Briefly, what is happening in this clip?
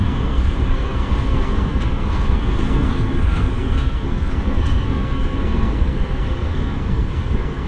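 JR East E501 series electric train running on the line, heard from inside motor car MoHa E501-2: a steady low rumble of wheels on rail with a steady whine over it.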